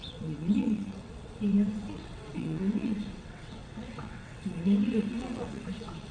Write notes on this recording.
Jetzt Kunst 2011, Projekt maboart zum abtröchne, eine Klangcollage als Nachklang an den Sommer